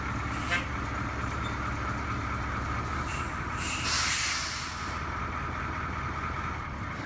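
Ford C-series fire truck's diesel engine idling steadily. There is a short click about half a second in and a loud hiss of air around three and a half seconds in.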